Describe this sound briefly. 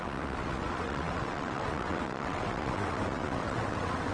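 Steady city traffic noise: an unbroken wash of cars on a busy street, with a low hum underneath.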